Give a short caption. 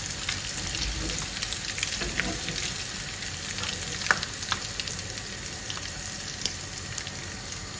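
Almond-flour-coated squid and other seafood frying in hot oil: a steady sizzle full of small crackles and pops.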